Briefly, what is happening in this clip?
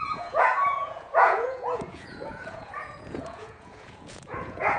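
A dog barking over and over in long rapid bouts, with short pauses in between.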